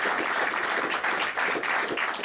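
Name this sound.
applause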